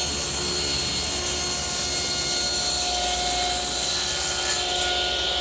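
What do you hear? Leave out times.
Table saw running at full speed with a steady whine while its blade crosscuts a plywood panel pushed through on a homemade panel-cutting sled.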